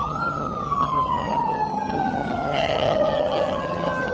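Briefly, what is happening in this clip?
Police vehicle siren in a slow wail.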